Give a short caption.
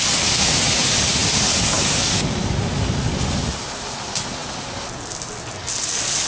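Flambé flames rushing up around a foil packet on a hot teppanyaki griddle, with sizzling and hissing.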